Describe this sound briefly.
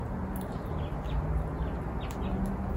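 Backyard birds calling: many short, scattered high chirps and a few low, wavering calls, over a steady low rumble.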